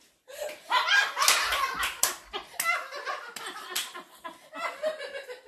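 Voices laughing and shrieking, cut by several sharp smacks, like hand claps.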